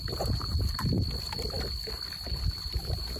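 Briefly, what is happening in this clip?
A herd of collared peccaries (javelinas) foraging, with irregular low grunts and snuffles.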